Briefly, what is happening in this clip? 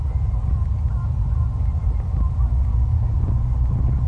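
Lorry engine and cab rumbling low and steady while driving along a gravel track, heard from inside the cab.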